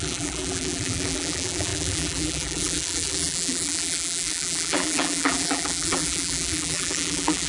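Marinated meat sizzling steadily on a gas grill's grate, with metal tongs clicking several times about two-thirds of the way in and twice more near the end as pieces are lifted and placed.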